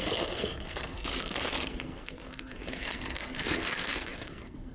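A plastic-wrapped multipack of instant noodles crinkling as it is taken off the shelf and handled, in several bursts of crackling that fade shortly before the end.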